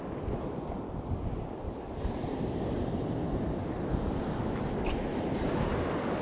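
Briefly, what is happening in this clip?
Surf breaking on the beach, a steady wash of waves swelling now and then, with wind buffeting the microphone.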